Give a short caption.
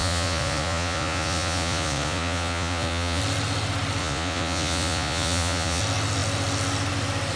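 Hood 24000 slasher loader's diesel engine running steadily under hydraulic load as it swings and slashes aspen logs, a constant low drone with a faint steady whine above it. A few brief noisier stretches of wood handling break in.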